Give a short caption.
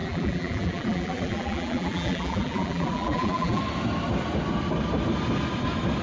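London Underground District line S7 Stock train pulling away from a platform, its traction motors whining and rising in pitch as it gathers speed. Wheels clatter over rail joints, getting louder and quicker as the cars pass.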